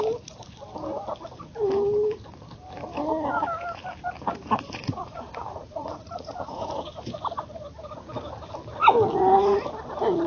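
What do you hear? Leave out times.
Chickens clucking and calling.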